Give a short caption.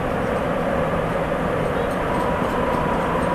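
Sapporo Municipal Subway 8000 series train (Toshiba IGBT-VVVF) running between stations, heard from inside the car: a steady rumble.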